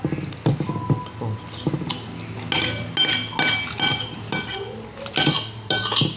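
Metal spoon clinking against a plate while eating: soft taps at first, then from about three seconds in a run of sharp, ringing clinks, about two a second.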